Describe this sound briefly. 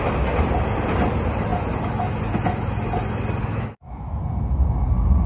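A two-car train running away along the track, its wheels rumbling and clacking on the rails.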